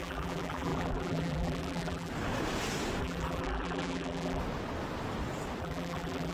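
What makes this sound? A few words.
ocean waves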